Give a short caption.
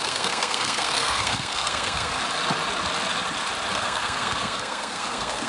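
Live-steam 16mm-scale Kerr Stuart 'Skylark' model locomotive running, with a steady hiss of steam and exhaust.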